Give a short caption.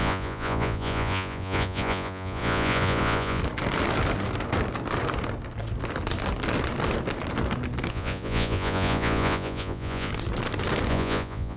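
Thick clear plastic dust-collection bag crinkling and rustling as it is handled and wrapped over its ring retainer, on and off with brief pauses.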